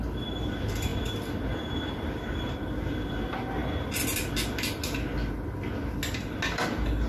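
Small sharp clicks and light scrapes of tools against a fan's control circuit board as the old push-button switches are desoldered and prised off, in a cluster around the middle and another near the end, the loudest near the end. A steady background noise runs underneath.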